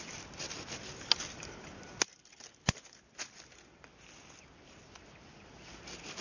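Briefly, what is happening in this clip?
A knife shaving and whittling a thin branch: a run of scraping strokes on wood with a few sharp clicks, while a trap trigger stick is carved.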